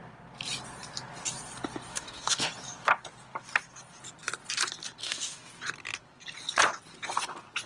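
Pages of a hardcover picture book being handled and turned: irregular paper rustles and crinkles, with a few sharper crackles about three and seven seconds in.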